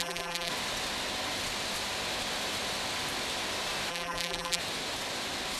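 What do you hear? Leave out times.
A steady, even hiss with a faint hum underneath, unchanging and with no rhythm or separate strokes.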